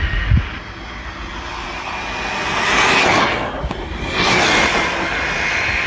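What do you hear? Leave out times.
FTX Viper brushless RC buggy on a 4S LiPo making high-speed passes.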